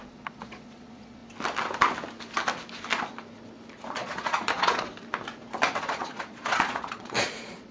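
A kitten's paws and claws scrabbling and scratching on a rug as it dashes after a laser dot. The sound comes in about four short bursts of a second or so, over a faint steady hum.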